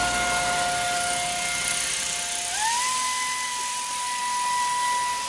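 Pneumatic air ratchet running on the transmission filter bolt: a steady whine over the hiss of the air, stepping up to a higher pitch about two and a half seconds in as the tool speeds up.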